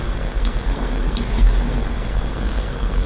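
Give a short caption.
A few computer mouse clicks over a faint low hum.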